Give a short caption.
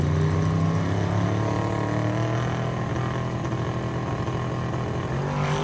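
Two drag-race cars revving at the starting line, their engines held at high revs.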